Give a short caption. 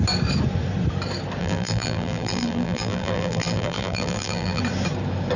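A metal spoon and fork clinking and scraping on a plate while eating, in sharp irregular clinks, often several in quick succession.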